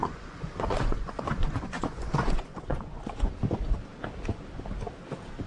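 A horse's hooves striking the trail as it picks its way downhill, in uneven, irregular footfalls that are loudest and most frequent between about one and two and a half seconds in.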